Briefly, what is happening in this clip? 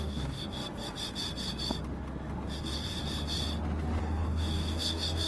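Car heard from inside the cabin: engine idling low and steady.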